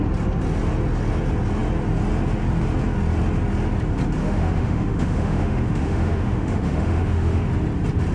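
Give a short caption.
Ford pickup's modular V8 revved hard and held on the rev limiter, heard inside the cab: a loud, steady engine note whose pitch keeps wavering up and down as it bounces off the limiter.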